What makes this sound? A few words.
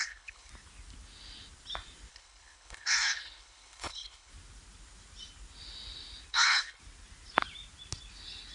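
crow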